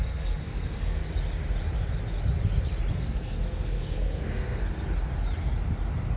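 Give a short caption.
Birds chirping faintly over a steady low rumble.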